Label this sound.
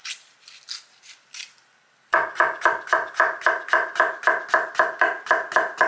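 kitchen knife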